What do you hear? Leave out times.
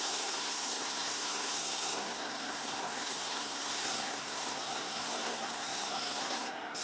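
Walnut gunstock being sanded on a drum sander.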